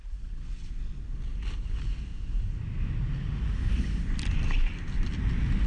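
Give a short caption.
Wind buffeting a body-worn camera's microphone on a fast off-piste descent. The deep rumble grows louder as speed builds, over the hiss of the rider's edges cutting through snow.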